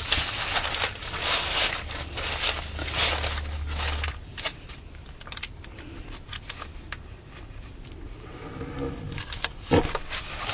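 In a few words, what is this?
paper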